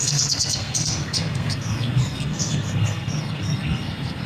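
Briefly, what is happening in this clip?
Sogon (sunbird) calls: fast, high chattering trills in three bouts.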